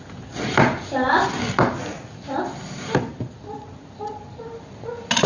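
A chef's knife slicing a zucchini lengthwise and knocking on a wooden cutting board: single sharp knocks about a second apart, then a louder quick clatter of knocks near the end.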